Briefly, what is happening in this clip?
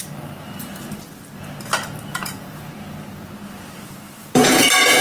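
A metal fork clinking and scraping against a ceramic bowl as avocado flesh is scooped into it, with a few sharp clatters.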